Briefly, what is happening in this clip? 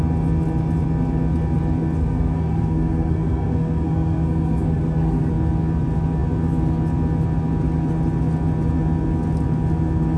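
Airbus A320's jet engines and airflow heard inside the cabin in flight: a loud, steady drone with a low hum and several held tones above it, unchanging throughout.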